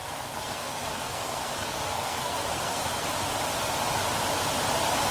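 Steady rushing of a waterfall and its running water, slowly growing louder.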